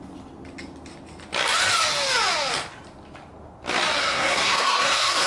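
Electric drill spinning the shaft of a fan motor converted into a neodymium-magnet alternator, run in two short bursts after a few faint handling clicks. Each burst whines up in pitch as the drill speeds up, then drops as it winds down; the second burst is the longer.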